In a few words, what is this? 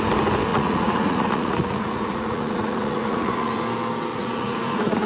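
vacuum cleaner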